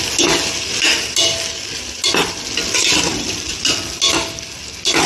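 Steel spoon stirring and scraping chopped onions and carrots around a stainless steel pot, clinking against the metal sides again and again at an uneven pace with brief ringing, over a light sizzle of frying.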